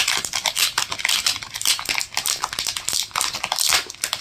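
Blind-pack merchandise wrapper crinkling and tearing as it is opened by hand, a quick irregular run of crackles.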